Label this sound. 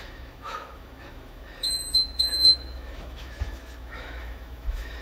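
interval timer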